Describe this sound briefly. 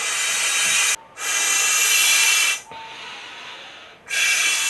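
Air hissing through a vinyl beach ball's valve in four long rushes with short pauses between them.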